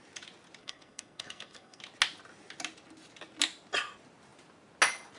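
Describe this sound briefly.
Irregular clicks and clatter of hard plastic and metal engine parts handled and pressed into place by hand: a fuel rail with its injectors and a plastic wiring-harness tray going back onto an inline-six's intake side.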